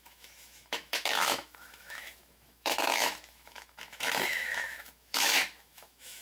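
Plastic cap of a Flintstones gummy-vitamin bottle being pushed and twisted open, in about five short scraping, crackling bursts of handled plastic.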